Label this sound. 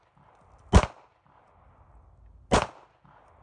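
pistol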